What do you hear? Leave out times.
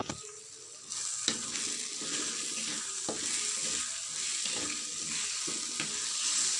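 Blended chilli spice paste sizzling as it is sautéed in hot oil in a wok, with a metal spoon scraping and knocking against the pan many times as it is stirred.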